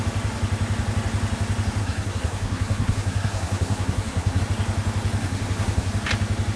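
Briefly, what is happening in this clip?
A motor vehicle's engine idling with a steady, rapidly pulsing hum.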